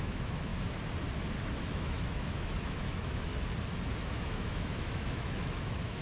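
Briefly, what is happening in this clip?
Mountain waterfall: a steady, unbroken rush of falling water.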